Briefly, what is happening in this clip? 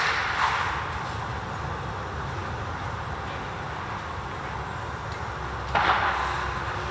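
Padel ball hits.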